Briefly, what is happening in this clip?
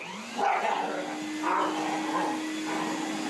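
Canister vacuum cleaner's motor winding down and going quiet.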